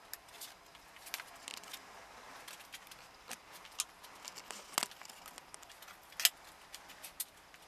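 Irregular light clicks and taps over a faint steady hiss, the sharpest about five seconds in and again about six and a half seconds in.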